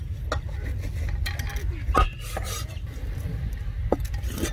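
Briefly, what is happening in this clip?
Meat cleaver chopping raw goat meat on a round wooden log chopping block.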